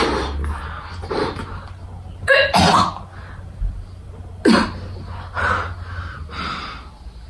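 A woman gasping and breathing hard in short sharp bursts, winded from blowing up a large latex balloon by mouth. The loudest gasps come about two and a half seconds in and again near five seconds.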